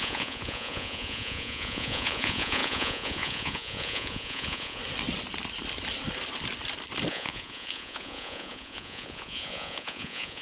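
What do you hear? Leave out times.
Mountain bike riding fast over dry leaf-littered dirt singletrack: tyres crunching through leaves.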